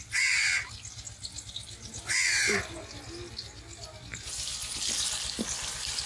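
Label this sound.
crow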